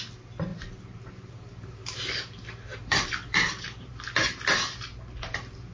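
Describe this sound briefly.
Eating utensils clinking and scraping against a plate during a meal: about a dozen short, irregular clicks.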